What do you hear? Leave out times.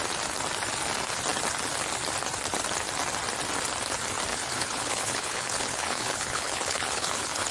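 Steady rain falling on open water: a dense, even patter of drops hitting the surface.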